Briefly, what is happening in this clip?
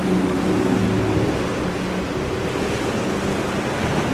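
Waves breaking and surf rushing, with wind buffeting the microphone and boat engines running through the inlet.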